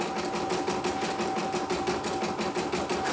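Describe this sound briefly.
CNY E900 portable computerized embroidery machine stitching out a design: fast, even needle stitching over a steady motor hum that fades in and out. It is running smoothly, without hitches.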